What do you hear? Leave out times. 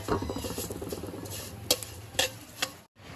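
Metal spatula scraping and stirring sesame seeds that are dry-roasting in a metal wok, in quick irregular scrapes and clinks.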